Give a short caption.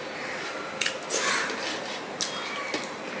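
Close-miked sounds of a man eating rice and fish curry by hand: wet chewing, lip smacks and mouth clicks, with his fingers working rice on a steel plate. The sounds come irregularly as scattered short smacks and clicks.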